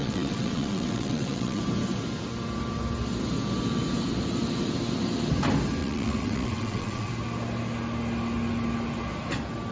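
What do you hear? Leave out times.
Hydraulic scrap metal baler's power unit running steadily.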